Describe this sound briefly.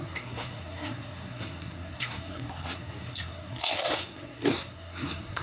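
Close-miked eating of snow crab and Dungeness crab: crab shells and legs cracking and snapping over and over, with chewing and mouth sounds.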